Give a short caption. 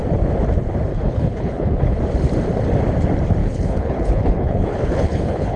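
Wind buffeting a camera microphone aboard a small sailing yacht under way in choppy water.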